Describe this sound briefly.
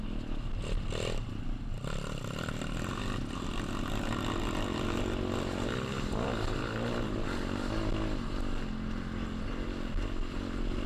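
Pit bike engine revving up and down through the gears as it is ridden hard over dirt, with heavy wind rumble on the microphone.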